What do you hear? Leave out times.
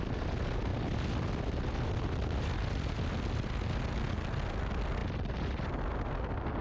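Yamaha R15 V3's 155 cc single-cylinder engine running as the motorcycle rides at speed, largely buried under steady wind noise on the microphone.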